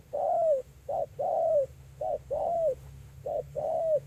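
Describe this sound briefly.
Spotted dove cooing.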